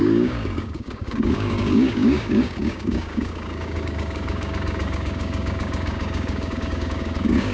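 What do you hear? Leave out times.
Dirt bike engine running at low trail speed, the throttle opened and eased off in uneven surges. It settles into a steadier run in the later part.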